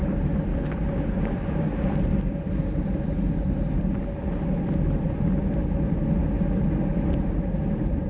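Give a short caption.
Steady rumble of wind buffeting a bike-mounted action camera's microphone, mixed with the road noise of bicycle tyres rolling on wet asphalt, while riding at speed in a group of cyclists.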